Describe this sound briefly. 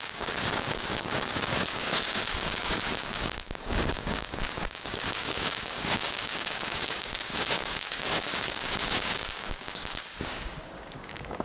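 Ground firework fountain burning and spraying sparks.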